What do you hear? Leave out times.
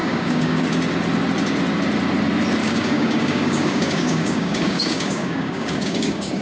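Scania N113CRB city bus's rear-mounted diesel engine heard from inside the passenger saloon as the bus pulls along.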